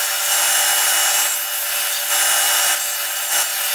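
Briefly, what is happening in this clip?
A sanding belt machine runs steadily on steel.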